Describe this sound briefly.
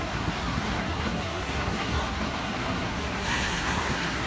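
Kintetsu 7000 series subway train pulling into an underground platform: a steady rumble of wheels on rail.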